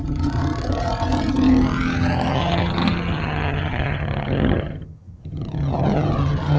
Dragging a stick along a corrugated plastic pool hose with the microphone in the opening/end.
pool-hose, corrugated